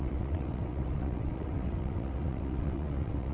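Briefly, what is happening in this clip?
Steady, deep cabin noise of an Airbus A321 airliner in flight on descent, from its jet engines and the air rushing past, heard from a window seat beside the wing.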